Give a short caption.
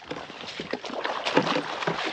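Footsteps wading through shallow water in a flooded rice paddy: an irregular run of sloshes and splashes.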